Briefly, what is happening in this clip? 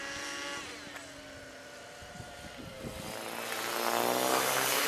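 Align T-Rex 600 Nitro RC helicopter's glow engine and rotor running in flight.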